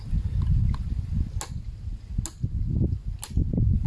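Toggle switches with red flip-up safety covers being worked by hand: three sharp clicks about a second apart. A low wind rumble on the microphone runs underneath.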